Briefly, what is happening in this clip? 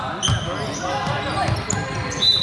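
Basketball dribbled and bouncing on a hardwood gym floor during play, with indistinct players' and spectators' voices echoing in a large hall.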